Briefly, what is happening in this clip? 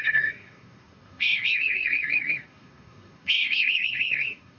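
A caged Asian pied starling (pied myna) singing. It opens with a fast chattering run.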